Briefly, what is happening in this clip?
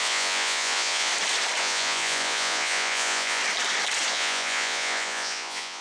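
Audience applauding.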